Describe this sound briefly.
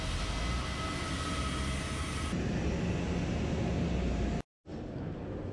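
Steady whine of a parked airliner on the apron, several level tones over a low rumble.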